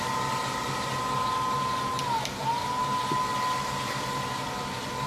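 Hardinge HLV-H toolroom lathe running at low spindle speed with the carriage under electric power feed, giving a steady whine. About two seconds in, the whine drops away briefly with a couple of clicks, then comes back up and holds steady.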